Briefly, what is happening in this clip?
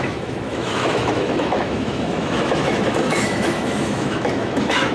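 Freight cars (lumber-loaded centerbeam flatcars and tank cars) rolling past at trackside, a steady rumble of steel wheels on rail with repeated clicking over the rail joints.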